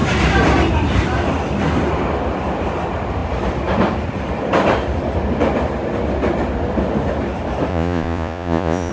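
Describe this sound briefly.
Toei Mita Line 6500 series train running, heard inside the passenger car.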